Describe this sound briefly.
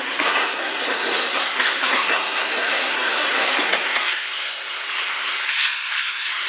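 Intermodal freight cars rolling past close by: steel wheels on rail in a steady rushing clatter, with repeated clicks as wheel sets pass over rail joints.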